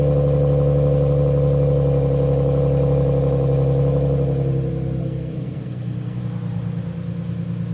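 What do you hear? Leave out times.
Infiniti G37 sedan's V6 cold-started through a loud exhaust.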